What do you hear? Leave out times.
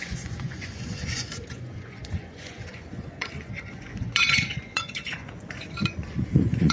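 Light metallic clinks of a metal food bowl, scattered among scuffs and handling noise.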